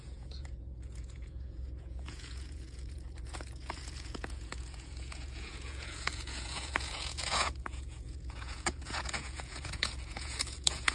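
A blade slitting open a paper bubble mailer: scraping and tearing along the seam with crinkling of the envelope, in irregular short scratches that come thicker after the first few seconds. A steady low hum runs underneath.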